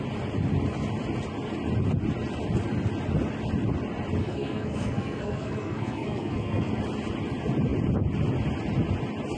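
Wind rushing over a phone microphone: a steady, noisy rush with gusty low rumble and no clear events.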